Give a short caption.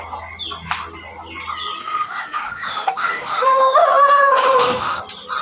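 Ayam Cemani chickens in a coop.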